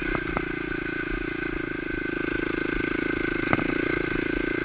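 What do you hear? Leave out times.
A Kawasaki KLX250 dirt bike's single-cylinder four-stroke engine running under way on a rough dirt trail, its note dropping off briefly several times before pulling again. Frequent knocks and rattles come from the bike over the rocky ground.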